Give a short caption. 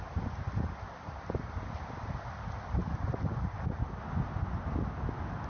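Wind buffeting the microphone in gusts.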